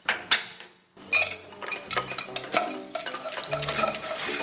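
Popcorn kernels tipped from a bowl into a wok and stirred with a spatula. Two sharp knocks, then after a short lull a dense hiss full of small clicks and rattles as the kernels scrape and sizzle in the pan.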